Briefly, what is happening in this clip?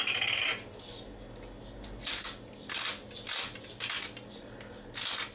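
Hand pepper grinder being twisted to grind peppercorns, making a series of short gritty crunching bursts, some in quick runs.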